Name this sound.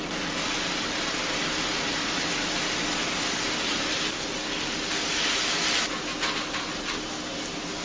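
frying pan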